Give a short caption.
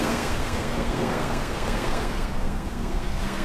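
Small Gulf of Mexico waves breaking and washing up a sandy beach.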